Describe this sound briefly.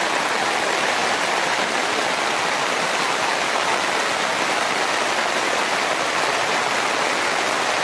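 Steady rain falling, mixed with the rush of floodwater running over the road.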